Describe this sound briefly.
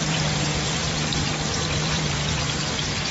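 Rainwater pouring and trickling down a cup-style rain chain, with scattered drips, over a steady low hum.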